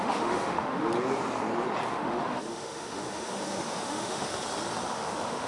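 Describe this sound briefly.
Outdoor street noise with a run of short rising squeaks.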